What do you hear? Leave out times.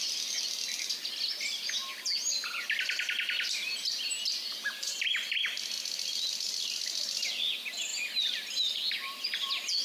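Small birds chirping and twittering busily in short high calls.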